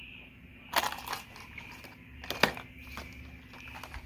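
Plastic blister packs of crankbait lures crinkling and clicking as they are handled, with two sharper clicks, one about a second in and one a little past halfway.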